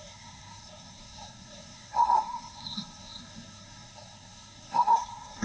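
Owl hooting twice, a short two-note call coming about every three seconds, over a quiet forest ambience with faint bird chirps.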